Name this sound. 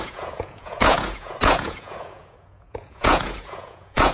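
pistol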